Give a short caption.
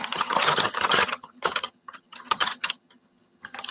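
Crinkly plastic potato-chip bag being handled, in repeated bursts of crinkling and rustling with short pauses between them.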